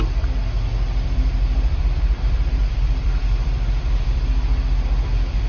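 Steady low machine rumble with a faint hum held throughout, and a single sharp click about a quarter of a second in.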